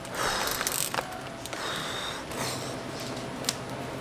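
Crinkling and rustling of a large plastic dog food bag being handled, in several short bursts, with a sharp click a little before the end.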